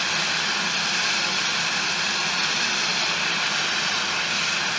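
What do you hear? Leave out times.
Steam locomotives standing with steam escaping in a loud, steady hiss that carries on without a break.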